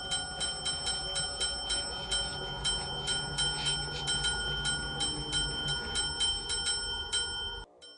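A small brass tap bell struck rapidly and insistently, about three to four dings a second, over a low steady background; the ringing stops abruptly near the end.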